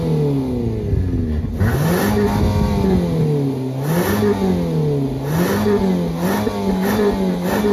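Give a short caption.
Nissan Rogue's four-cylinder engine revved hard through its exhaust while standing still, in repeated blips.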